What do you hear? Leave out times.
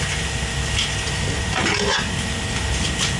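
Plastic shrink wrap being peeled and torn off a DVD case: scattered short crinkles and rips.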